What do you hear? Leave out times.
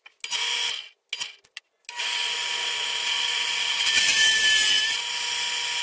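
Drill press running with a steady motor whine, its large twist bit boring into Douglas fir.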